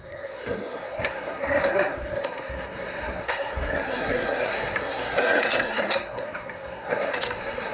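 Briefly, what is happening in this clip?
Television soundtrack.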